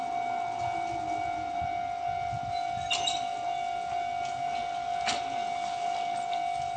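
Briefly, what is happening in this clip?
Japanese level crossing warning alarm sounding as a steady ringing tone, with a few sharp clicks over it.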